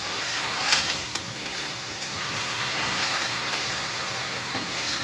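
Chicken breasts sizzling in a hot skillet as they are flipped and seared on high heat, the sizzle flaring up about half a second in and then holding steady.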